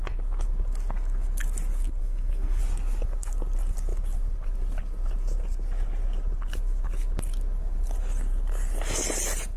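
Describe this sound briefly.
Eating sounds from biting into and chewing crisp tart pastry and cream-topped fruit tarts, with many small mouth clicks and a few louder bites. A steady low hum runs underneath.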